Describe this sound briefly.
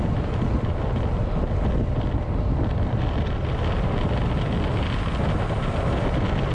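Wind buffeting a cyclist's camera microphone while riding: a loud, steady, deep rumble that stays even throughout.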